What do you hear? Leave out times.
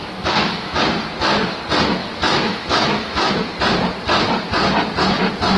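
LMS Black 5 steam locomotive chuffing as it approaches.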